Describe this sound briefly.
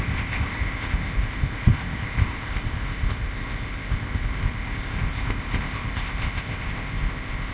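Steady wind rush and rumble on the microphone with a Honda CBR250R's single-cylinder engine running beneath, recorded on the motorcycle while it cruises at road speed.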